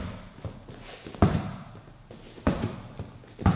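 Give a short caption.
Gloved punches landing on handheld focus mitts.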